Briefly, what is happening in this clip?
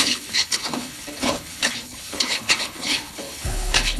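Metal spatula scraping and knocking against an aluminium wok while stir-frying fried rice.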